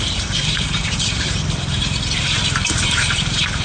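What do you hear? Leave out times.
Continuous light clicking and scratching, like live crabs' legs and claws scrabbling on a stainless steel bowl, over steady outdoor background noise and a low rumble.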